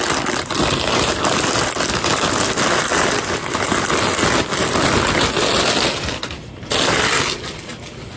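A plastic shipping mailer bag crinkling and rustling as it is worked open and a garment is pulled out of it. A short, louder burst of rustling comes about six and a half seconds in, and the sound is quieter after that.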